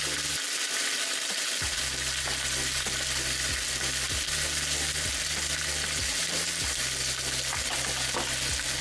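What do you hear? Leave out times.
Meat frying in a pan, sizzling steadily, with a few scrapes and clicks of stirring.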